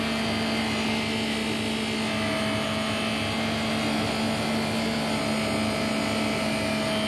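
Yamaha VX110 WaveRunner's four-cylinder four-stroke engine running at steady high revs with the throttle held open. It is on a load test after its salt-corroded cooling passages were cleaned out, to check that it no longer overheats.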